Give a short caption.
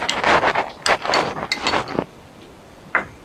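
Ground onion paste being scraped off a spoon onto sliced onions in a glass bowl.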